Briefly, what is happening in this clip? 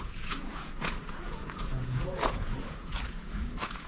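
Insects trilling in one steady high tone.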